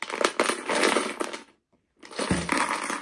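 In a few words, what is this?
coins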